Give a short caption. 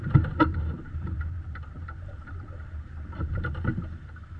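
Steady rush of water and wind around a sailing yacht under way.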